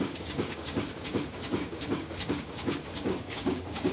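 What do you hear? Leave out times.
Old Ruston Hornsby diesel engine running steadily.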